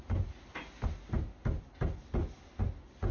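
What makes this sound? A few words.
knocking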